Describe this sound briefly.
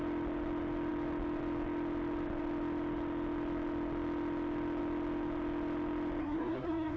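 Benzer Yankee 50cc moped's single-cylinder four-stroke 139FMB engine running at a steady pitch while cruising, heard from the bike itself.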